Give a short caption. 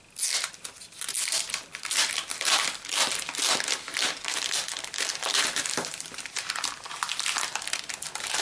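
Clear plastic poster sleeve crinkling as a stack of large paper posters is handled in it.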